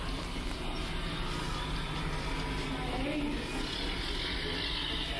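Steady low rumble of background noise with no distinct events.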